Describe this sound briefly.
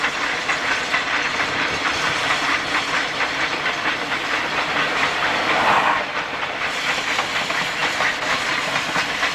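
Steady rushing noise from a car driving alongside Durango & Silverton K-36 steam locomotive 481, with car and wind noise mixed with the train's hiss and running sound.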